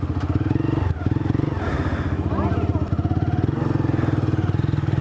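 Motorcycle engine running steadily close to the microphone, with a fast, even pulse and a brief dip about a second in.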